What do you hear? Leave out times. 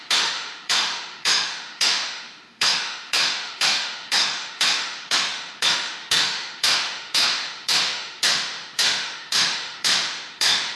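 Hand hammer striking a red-hot steel rivet held in a vise to forge its head.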